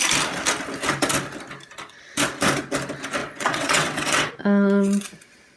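Clicks and clatter of desktop RAM sticks being handled and pushed at a motherboard memory slot, a stick of the wrong type that will not seat. Near the end, a short steady hum for about half a second.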